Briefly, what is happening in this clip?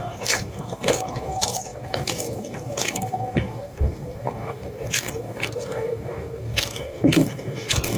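Close-miked chewing of rice and fried egg eaten by hand: wet mouth smacks and sharp clicks at irregular intervals, with fingers squishing and mixing rice on the plate between mouthfuls.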